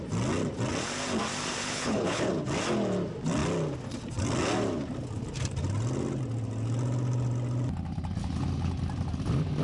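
Formula Offroad buggy engine revving hard, its pitch swinging up and down about twice a second as the throttle is worked on a steep dirt climb, then held steady for a moment. About two-thirds of the way in the sound changes abruptly to an engine running more evenly, with a couple of short revs.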